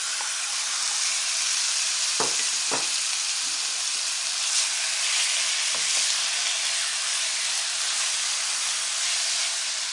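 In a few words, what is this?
frying chicken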